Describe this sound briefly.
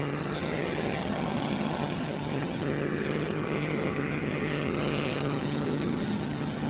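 Single-cylinder engine of a Bajaj Pulsar motorcycle fitted with an aftermarket exhaust, running steadily under way and heard from the rider's seat.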